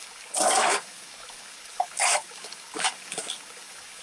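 Cardboard mailer box being torn open: a loud ripping rasp about half a second in, then a few shorter tearing scrapes.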